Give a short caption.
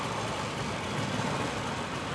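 Engines of vintage motorcycles and cars running together at low speed as a column rolls slowly forward, a steady mixed engine noise.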